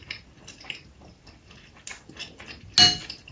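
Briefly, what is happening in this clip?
Metal spoon clinking and scraping against a ceramic bowl while scooping stew: scattered light taps.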